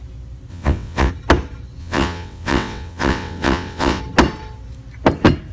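Soft-faced mallet striking the top of a stainless steel hookah stem, driving it down onto the threads of a drilled stem piece clamped in a bench vise: about eleven sharp blows in quick, uneven succession starting about half a second in, each with a short ring.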